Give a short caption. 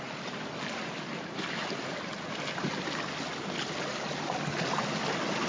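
Canal water sloshing against a gliding gondola's hull, a steady wash of noise with a few faint clicks and knocks.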